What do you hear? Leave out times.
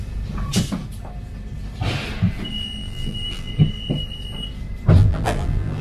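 CAF automatic metro train running, a steady low rumble with scattered clicks and knocks from the running gear.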